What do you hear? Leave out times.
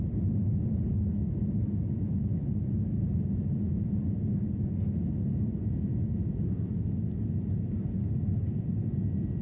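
Airliner cabin noise during the climb after takeoff: the steady, loud roar of the jet engines and rushing air.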